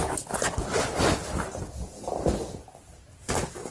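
Handling noise of school supplies being packed into a backpack: a plastic folder slid in, with a run of short knocks, taps and rustles, a quieter moment, then one more knock near the end.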